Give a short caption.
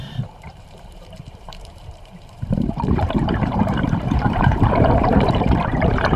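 Scuba diver's exhaled bubbles gurgling past an underwater camera, in three long surges of breath with quieter gaps between them.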